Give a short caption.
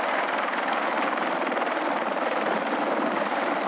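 Helicopter flying low and hovering, its rotor and engine giving a steady, even noise throughout.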